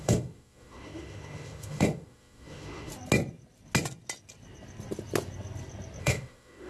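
Hammer striking steel pliers that grip a rusted fitting on an antique hacksaw frame, knocking it loose: sharp metal-on-metal blows, four hard strikes and several lighter taps, irregularly spaced, each ringing briefly.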